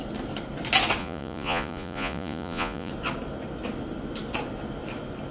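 Tortilla chip loaded with guacamole being bitten and chewed: a string of faint, irregular crunches, the loudest about half a second in.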